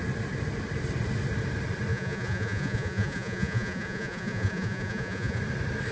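Car engine idling, heard from inside the cabin: a steady low rumble with a faint, even hum above it.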